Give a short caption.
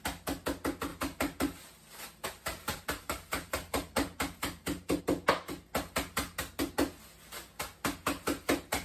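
Kitchen knife chopping toasted bread slices inside a plastic bag on a wooden cutting board to make breadcrumbs.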